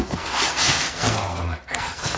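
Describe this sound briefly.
Irregular scraping and rustling as a stiff polystyrene-packed unit in a plastic bag is slid out of a tight cardboard box, foam and plastic rubbing against the cardboard.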